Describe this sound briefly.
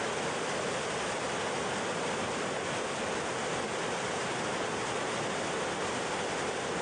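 Reservoir water overflowing a concrete spillway: a loud, steady rush of white water.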